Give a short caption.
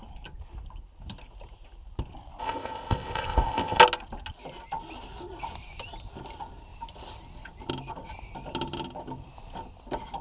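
Clatter and knocks of handling aboard a small fishing boat.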